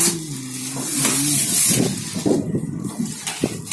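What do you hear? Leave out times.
Rustling, crackling and knocking handling noise as a Carrier inverter AC outdoor unit is shifted about on plastic packaging.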